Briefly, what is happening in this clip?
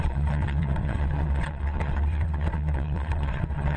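Competition safari 4x4's engine running under load on a rough off-road course.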